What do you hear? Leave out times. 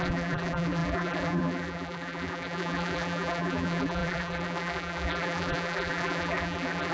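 Heavy tropical downpour, rain beating steadily on the carport roof and pavement, with low thunder rumbling now and then.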